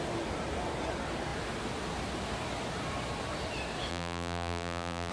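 Steady rush of running and splashing water from a water park's pools and water features, with faint distant voices.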